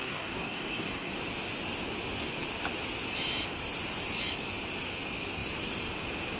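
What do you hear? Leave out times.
Insects calling steadily.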